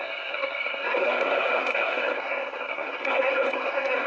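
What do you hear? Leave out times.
CB radio on FM hissing with open-squelch static from its speaker as it is stepped through the channels.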